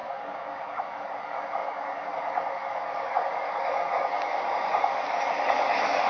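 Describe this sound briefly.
Stadler Bombardier GTW 2/6 diesel multiple unit approaching, passing close by and drawing away.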